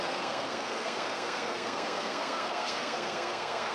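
Steady din of a large indoor crowd, many voices blending into an even wash with none standing out, and one short sharp click about two and a half seconds in.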